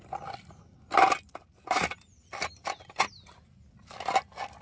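Irregular scrapes and knocks of dirt, stones and a small metal tin as a gloved hand works it loose from under a rock, with the loudest strokes about a second in, two seconds in and again past four seconds.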